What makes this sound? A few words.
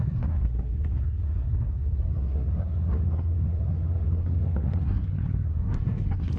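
motorcycle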